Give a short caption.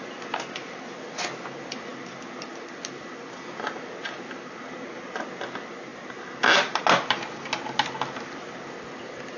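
Irregular sharp clicks and taps of a screwdriver and screws against the plastic underside of a ThinkPad laptop as it is screwed back together.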